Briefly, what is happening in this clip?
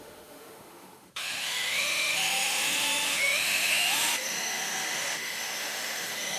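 Cordless drill-driver working into a wooden board: its motor whine rises and falls in steps as the trigger and load change.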